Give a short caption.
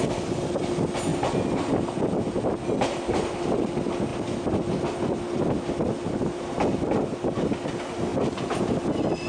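Electric train running along the line, heard through an open carriage window: wheels clacking over the rails with a steady low hum underneath.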